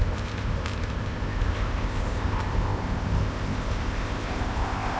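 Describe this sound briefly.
City street traffic noise: a steady low rumble of vehicle engines and tyres.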